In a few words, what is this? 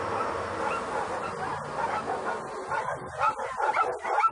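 animal calls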